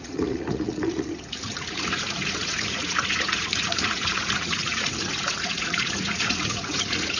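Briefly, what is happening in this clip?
Tap water running in a thin stream and splashing into a bucket in a stainless steel sink as a cat is rinsed under it, washing the surgical site.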